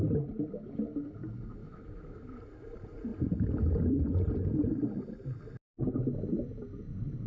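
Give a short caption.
Muffled underwater bubbling and rumbling from scuba divers' exhaled air, heard underwater.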